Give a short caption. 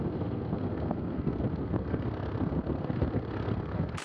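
Zenith STOL CH 750 light-sport aircraft's engine and propeller running at taxi power. It is heard first from inside the cockpit as a heavy low drone.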